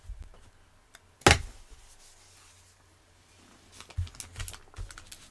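A handful of separate clicks and knocks from computer keyboard and mouse use, the loudest a sharp knock about one and a half seconds in, over a low steady electrical hum.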